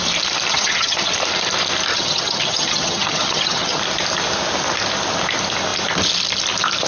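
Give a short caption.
Whole peeled potatoes deep-frying in hot oil in a frying pan, part-cooking until browned.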